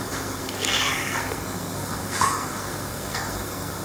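Domestic cat meowing twice: once about a second in and again, louder and shorter, a little past the halfway mark.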